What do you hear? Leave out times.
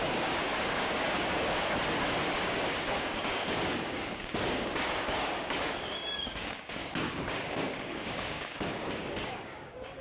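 Firecrackers packed inside a burning Ravan effigy going off in a long, dense barrage of rapid bangs and crackling.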